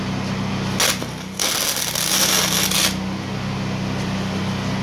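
Flux-core wire-feed welder arc on thin sheet steel: a sharp crack about a second in, then about a second and a half of steady hissing crackle before the arc cuts off. The heat is set a little high for the thin sheet, and the weld burns a hole right through.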